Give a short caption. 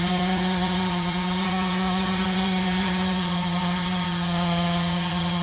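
Gas chainsaw cutting hackberry wood.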